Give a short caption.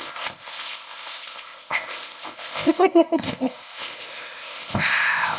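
Plastic wrapping crinkling and rustling as a plastic-wrapped parcel is pulled out of a cardboard box and handled, in irregular bursts.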